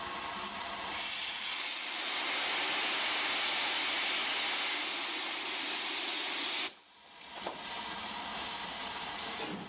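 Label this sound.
steam locomotive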